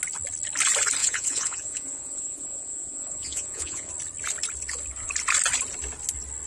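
Two short bursts of splashing, dribbling water, about half a second in and again near the end, among small handling clicks and a steady high whine.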